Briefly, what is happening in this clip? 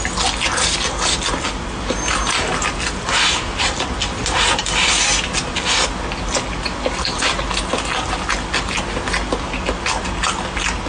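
Close-up eating sounds: rice and meat being chewed with smacking mouth noises, and chopsticks clicking and scraping against the bowl as food is shoveled in.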